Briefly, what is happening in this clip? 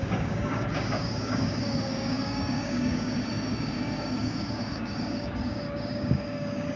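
Diesel engines of a Mahindra tractor and a JCB 3DX backhoe loader running steadily while the backhoe digs, with a few sharp metallic clanks.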